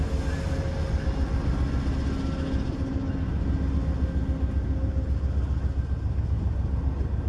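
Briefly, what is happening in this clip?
Amtrak GE Genesis P42DC diesel locomotive approaching and passing.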